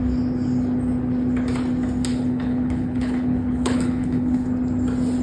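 A domestic cat licking its raised leg while grooming: a handful of faint, short wet clicks of its tongue, over a steady low hum that is the loudest sound throughout.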